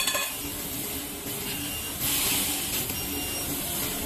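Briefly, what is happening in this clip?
CNC laser tube-cutting machine cutting a metal tube.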